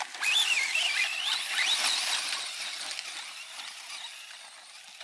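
Electric motor of a Traxxas Slash radio-controlled short-course truck whining at high pitch, the pitch rising and falling as the throttle is worked, loudest in the first two seconds and then fading as the truck runs off up the dirt mound.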